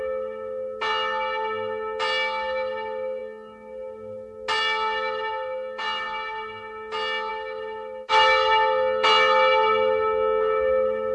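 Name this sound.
church bell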